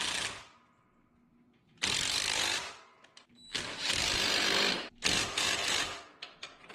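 Cordless impact driver with a 1/4-inch hex (Allen) bit hammering on a mower's brake caliper bolt while a wrench holds the nut behind it. It runs in repeated bursts of about a second each, with short pauses between them.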